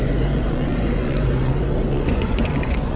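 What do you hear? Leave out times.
Road traffic passing close by.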